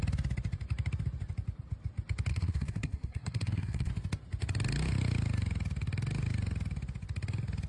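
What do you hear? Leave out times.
Royal Enfield Hunter 350's single-cylinder engine running through its exhaust, first idling with a steady thump.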